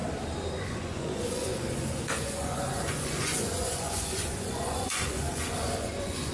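Plastic-gloved hands working marinade onto pork skewers on a steel plate: soft handling noise with a few sharp clicks, the loudest about five seconds in.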